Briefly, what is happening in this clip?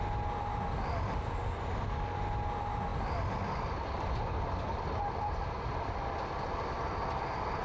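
Komatsu crawler bulldozer's diesel engine running steadily under load as it pushes soil with its blade, with the rattle of its steel tracks.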